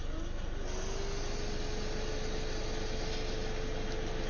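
Airbrush spraying: a loud hiss of air and mist starts about a second in and eases off a little after about two seconds. A steady low hum and a steady whine run beneath it.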